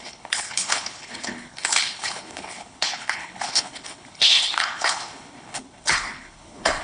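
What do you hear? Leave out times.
Glue-free slime made from dish soap and sugar being squeezed, pressed and stretched in the hands.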